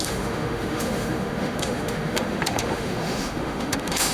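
Handling noise from the camera being picked up and moved: scattered small clicks and rubbing over a steady background hiss, with a sharper knock about four seconds in.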